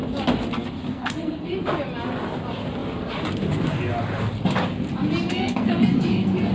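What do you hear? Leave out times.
Indistinct voices of people close by, over a low rumble, broken by a few sharp knocks.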